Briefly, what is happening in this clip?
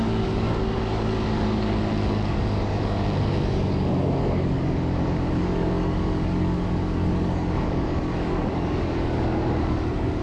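Engine of a stock Suzuki GSX-R125, a small single-cylinder four-stroke, heard from on board while riding.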